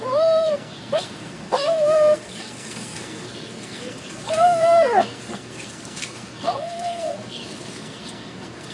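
Shih Tzu whining in a string of high, arching cries, about five in all, the longest and loudest about four seconds in. The whines are a dog's eager crying to get at a cat it can see behind a window.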